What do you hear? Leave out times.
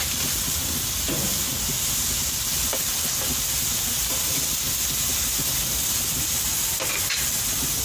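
Meat sizzling on a gas grill's grates, a steady hiss, broken now and then by sharp clicks and clacks of metal tongs against the grate as lamb chops are laid on.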